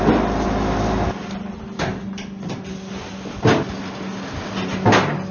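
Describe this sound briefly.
RBM-12 vibro-hydraulic fly ash brick press working through a cycle over the steady hum of its hydraulic power pack.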